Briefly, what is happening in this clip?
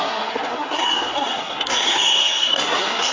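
Badminton rally: a string of sharp racket hits on the shuttlecock, each ringing on in the echo of a large gym hall, with short high squeaks of sports shoes on the floor between the hits.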